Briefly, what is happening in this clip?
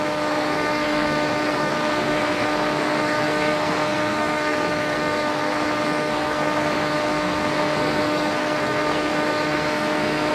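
The electric motor and pusher propeller of an FX-61 flying wing running at steady throttle, a constant droning whine with air rushing past underneath. It is heard through the aircraft's own onboard camera.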